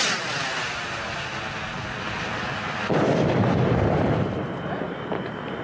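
A single 25 mm Atlas 1700 firework rocket launching with a rushing whoosh that falls in pitch, hissing as it climbs, then bursting with a sharp bang about two and a half seconds in that echoes away.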